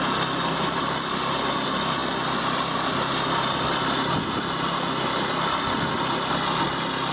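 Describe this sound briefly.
Small engine of a wheat and rice reaper running steadily at a constant speed, with a dense mechanical drone and no pauses.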